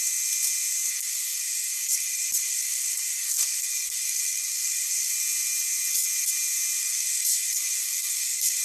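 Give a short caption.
MIG welder laying short tack welds on expanded steel mesh: brief crackling spits at irregular intervals, heard over a steady high hiss.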